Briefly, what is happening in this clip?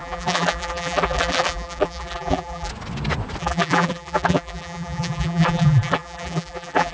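Scattered knocks and clatter of wooden boards and tools being handled while the cart is assembled.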